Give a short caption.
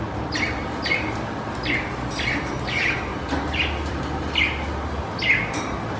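Budgerigars chirping.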